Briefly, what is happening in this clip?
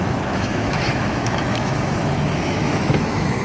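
Gas blowtorches burning steadily against squid on a hot griddle: a loud, even rushing noise, with one sharp knock late on.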